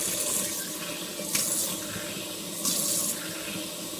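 Kitchen tap running into a sink while a squid is scrubbed and rinsed under the stream. The splashing gets louder twice as the squid is worked under the water.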